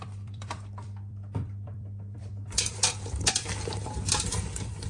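Cut potatoes and carrot sticks coated in oil and spices being tossed by hand in a metal pot: a few light clicks at first, then from about three seconds in a dense clatter of the pieces against the metal that stops just before the end. A steady low hum runs underneath.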